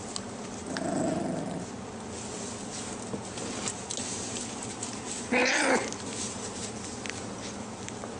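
Young border collie puppies: a soft low growl about a second in, then one loud, short yelp a little past halfway.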